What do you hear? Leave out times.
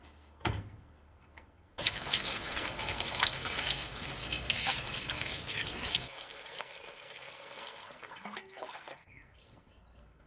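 Tap water splashing onto pieces of lamb as they are rinsed by hand in a metal tray.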